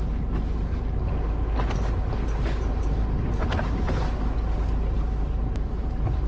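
Steady low rumble of a small fishing boat out on the water, with a few faint clicks.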